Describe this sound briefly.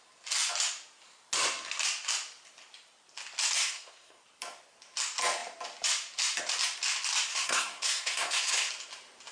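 A 3x3 Rubik's cube being turned one-handed in a speedsolve: rapid runs of sharp plastic clicks as the layers snap round, in bursts broken by short pauses.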